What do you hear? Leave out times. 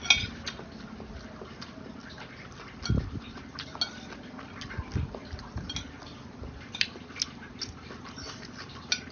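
Metal spoon clinking and scraping on a plate as it scoops up dry stir-fried instant noodles: scattered sharp clicks throughout.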